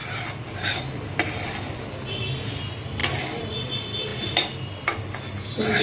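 A flat steel spatula stirs and scrapes flattened rice (poha) and peanuts around a steel kadai as the chivda mix dry-roasts to crispness. It is a dry rustle broken by irregular scrapes of metal on the pan.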